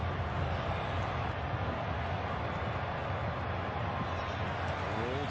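Steady, even background noise of a football match broadcast's stadium and pitch ambience, heard between commentary.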